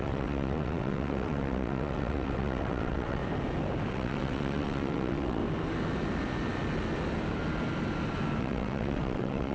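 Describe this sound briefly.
Ducati V4 motorcycle on the move: the engine's drone under heavy wind rush on the microphone, at an even level with slight drifts in engine pitch.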